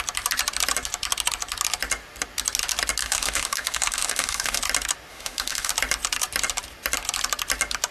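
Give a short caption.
Continuous fast typing on an IQUNIX F96 mechanical keyboard with Cherry MX Red linear switches and thick PBT KAT-profile keycaps: a dense patter of keystrokes broken by a few short pauses.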